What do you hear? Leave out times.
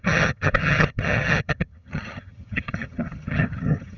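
Water slapping and splashing against a GP14 sailing dinghy's hull.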